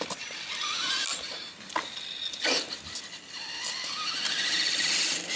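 Radio-controlled car driving on asphalt, its motor and tyre noise growing steadily louder over the last two seconds. Three short, sharp knocks or squeaks come in the first three seconds.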